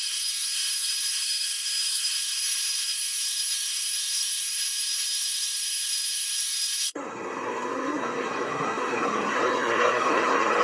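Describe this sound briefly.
Milling machine spindle running while drilling holes into a metal block with a number 19 tap drill: a steady, high-pitched machine whine.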